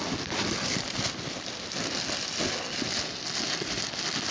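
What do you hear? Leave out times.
Black plastic garbage bag rustling and crinkling in irregular small crackles as it is gathered and tied shut.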